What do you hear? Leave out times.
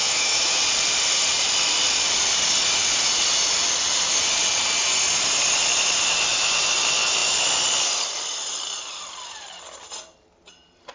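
Sidewinder circular saw with a Bosch 7-inch segmented diamond blade cutting wet through a concrete floor slab.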